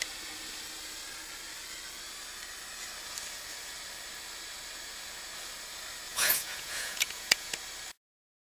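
Steady hiss of television static. A short louder burst comes about six seconds in, then a few sharp clicks, before the sound cuts off to silence.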